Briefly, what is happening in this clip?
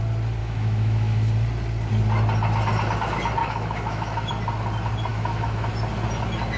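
A heavy diesel earthmoving machine's engine running, its steady low hum dropping away and coming back several times, with a bed of mechanical noise and squeaks over it.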